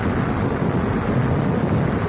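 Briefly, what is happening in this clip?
A continuous barrage of ground-fired firecrackers going off in very rapid succession, the bangs running together into one steady, loud rumble that swells at times.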